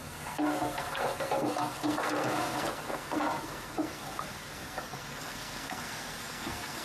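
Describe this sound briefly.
Dump truck engine running with a steady low hum while its bed tips, and soil and rocks clatter and rumble out of the back in bursts.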